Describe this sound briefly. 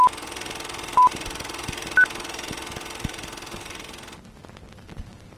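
Film-leader countdown beeps.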